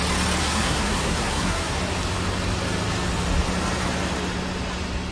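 Mercedes hearse driving past and away over open tarmac: a steady low engine hum with tyre and road hiss, fading slowly as it pulls off.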